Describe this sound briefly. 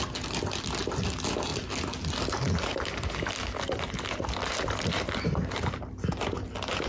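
A pit bull licking peanut butter off a plastic bag: a rapid, irregular run of licks with the plastic crinkling under its tongue.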